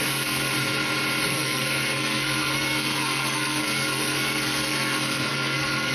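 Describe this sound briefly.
Mini wood lathe running with a steady hum while a hand-held turning tool cuts a pen blank.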